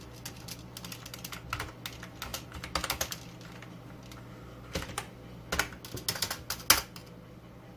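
Typing on a computer keyboard: short irregular bursts of key clicks as a command is entered at a terminal, with one louder key press about six and a half seconds in.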